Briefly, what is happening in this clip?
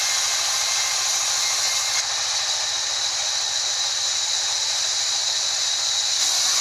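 Large sawmill band saw running and ripping a wooden board lengthwise: a loud, steady, high-pitched whine of the blade cutting.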